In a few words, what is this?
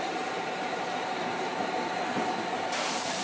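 wok burner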